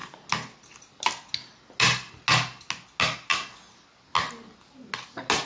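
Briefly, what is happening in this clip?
Metal chopsticks clicking and tapping against a plastic plate while picking up and cutting rice cakes in sauce: a string of sharp, irregular clicks.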